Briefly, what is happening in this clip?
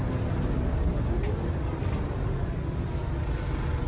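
City bus engine and road noise heard from inside the passenger cabin while driving.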